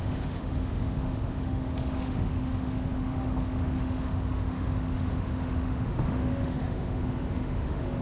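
Wind buffeting the microphone and water lapping around a fishing kayak, with a steady low hum. Near the end come a few short clicks as the baitcasting reel is handled and cranked.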